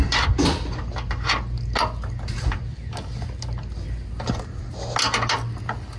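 Ratchet wrench clicking and knocking irregularly against metal while tightening the bolts that hold an air suspension compressor to its bracket; a sharp pair of clicks about five seconds in is the loudest. A steady low hum runs underneath.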